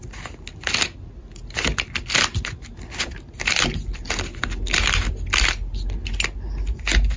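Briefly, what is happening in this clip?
Plastic clicks and clacks of a Volt V2 Square-1 puzzle being scrambled by hand, its layers turning and slicing in quick, irregular strokes.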